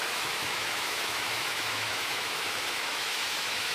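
A little water poured into golden-browned onions in hot desi ghee, sizzling with a loud, steady hiss. The water is added to keep the browned onions from burning.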